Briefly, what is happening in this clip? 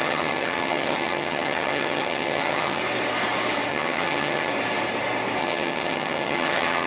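Handheld gas torch flame hissing steadily as it heats a fluxed bandsaw blade joint to flow silver solder.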